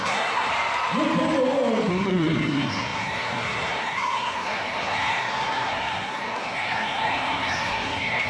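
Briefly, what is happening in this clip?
A basketball bouncing on a hardwood court amid a steady hubbub of player and crowd voices, echoing in a gymnasium during a game.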